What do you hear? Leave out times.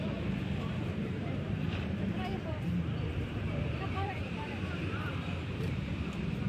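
Busy city-street ambience: steady traffic noise with passers-by talking in the background.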